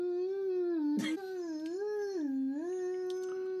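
A voice holding one long hummed note, mostly steady in pitch, sliding down and back up a little past the middle, with a brief click about a second in.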